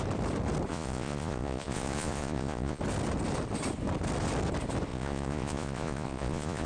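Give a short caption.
Loud, steady wind rushing over the microphone held out of a moving express train, over the running noise of its LHB passenger coaches on the track.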